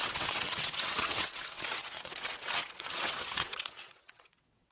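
Brown kraft packing paper crumpling and rustling as a part is pulled out of its cardboard box. The rustling dies away about three and a half seconds in, followed by a single small click.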